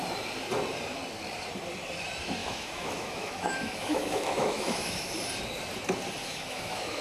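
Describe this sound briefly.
Electric radio-controlled mini cars racing on a carpet track: a steady mix of high motor and gear whine and tyre noise.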